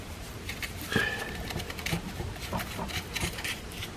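Soft patting and rubbing of rubber-gloved fingers smoothing wet cement, with a short knock right at the start and a brief squeak about a second in.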